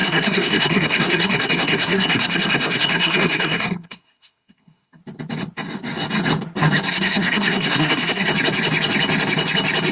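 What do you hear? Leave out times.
Metal being worked by tool on a small part for a rifle's peep sight: several short bursts of scraping.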